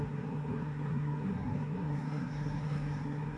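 A steady machine hum holding several fixed low tones, unchanging throughout.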